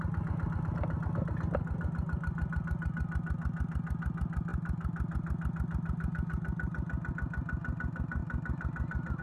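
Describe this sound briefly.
Kubota two-wheel walking tractor's single-cylinder diesel engine running steadily with a rapid, even thumping.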